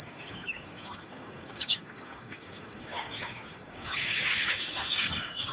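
Steady high-pitched drone of an insect chorus, with a faint rustle about three and a half seconds in.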